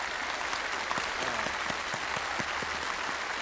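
A group of people applauding steadily: many hands clapping together.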